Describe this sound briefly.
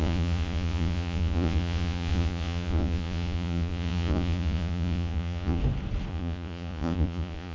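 Rain tapping on a car windshield in scattered sharp ticks, over the steady low rumble of an Acura MDX driving on a wet road, heard from inside the cabin.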